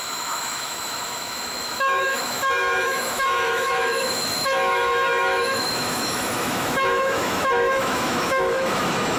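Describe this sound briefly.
Pacific National NR class diesel-electric locomotives hauling a freight train, approaching and growing steadily louder.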